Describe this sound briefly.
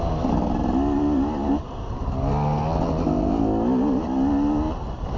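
Dirt bike engine revving up and dropping back over and over as the bike accelerates and shifts along a trail.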